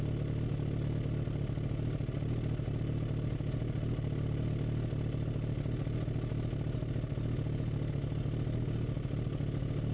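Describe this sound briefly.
Kawasaki ZX-10 motorcycle's inline-four engine idling steadily while the bike is stopped.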